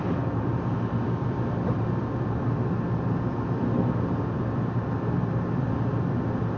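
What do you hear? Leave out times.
CNC machining center running: a steady machine hum with faint constant high whine tones.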